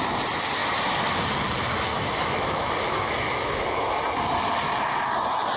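Jet engine noise from Sukhoi Su-25 attack jets taking off and flying low, steady and loud.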